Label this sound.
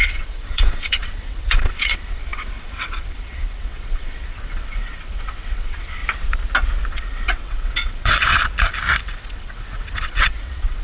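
digging bar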